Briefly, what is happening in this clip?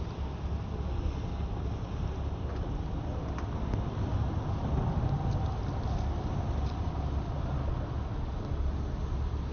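Steady low outdoor rumble.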